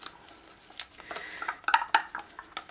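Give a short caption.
A plastic paint cup being handled and scraped with a wooden stirring stick: a series of sharp clicks and taps, with short scraping sounds between them.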